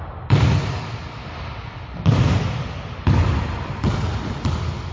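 Basketball bouncing loose on a hardwood gym floor, a series of sharp bounces coming closer and closer together as it loses height, each one echoing around the large hall.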